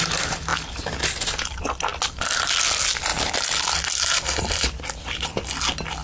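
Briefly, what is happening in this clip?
Close-miked eating of spicy aged kimchi with rice: wet chewing and crunching of the cabbage, with many sharp clicks.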